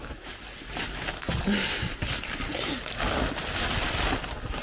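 A paper seed sack being cut open with a pocket knife and handled: irregular crinkling and rustling of the stiff paper, with a few sharp clicks.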